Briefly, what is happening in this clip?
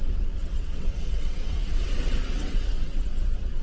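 Steady low rumble of an Isuzu Traviz light truck driving, its engine and road noise heard from inside the cab.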